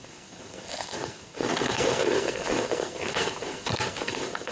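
Crunchy Cheetos corn snack being bitten and chewed, starting about one and a half seconds in, with a few sharper crunches. The snack bag crinkles loudly right at the end.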